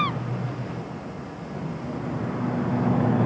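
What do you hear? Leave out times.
Twin-engine propeller plane approaching overhead.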